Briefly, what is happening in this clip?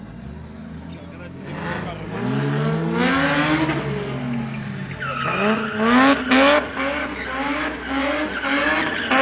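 Car engine revved hard and repeatedly during a drift.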